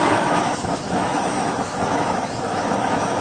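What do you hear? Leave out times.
Handheld butane blowtorch on a gas canister burning with a steady, loud rushing hiss as its flame is played over a sauce-coated octopus skewer.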